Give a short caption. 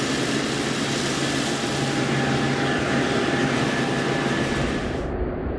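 Heavy farm machinery running.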